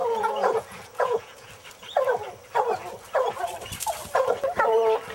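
Walker hounds baying: a quick string of short, pitched bawls, about two a second.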